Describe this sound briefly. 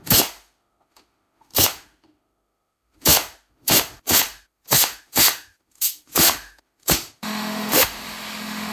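18-gauge narrow-crown staple gun firing 1¼-inch staples into the wooden top bars of beehive frames held in a jig: about a dozen sharp shots at uneven intervals, several in quick succession.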